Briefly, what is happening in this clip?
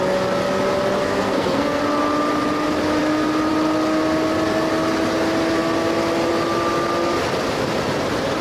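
2005 BMW E46 M3's S54 inline-six, with aftermarket headers and a custom Magnaflow rear section, under hard acceleration on track.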